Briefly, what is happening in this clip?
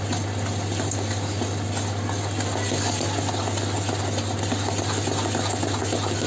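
Thick ground moong and urad dal batter being beaten by hand in a steel bowl: a continuous run of quick, irregular wet slaps and knocks as the hand churns the batter, with bangles on the wrist clinking. A steady low hum runs underneath.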